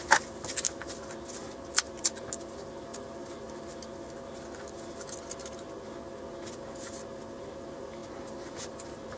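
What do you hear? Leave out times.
Small objects being handled and set down on a tabletop: scattered light clicks and taps, a dozen or so, over a steady low hum.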